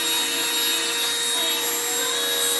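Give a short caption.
Small handheld rotary drill running at a constant speed with a steady whine, its diamond bit grinding through a piece of sea glass.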